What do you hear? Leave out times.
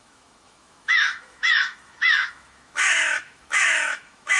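Crow cawing.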